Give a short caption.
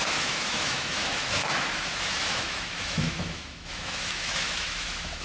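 Plastic bubble wrap crinkling and rustling as it is pulled off a large roll and stuffed into a cardboard TV box, with a few dull knocks against the cardboard.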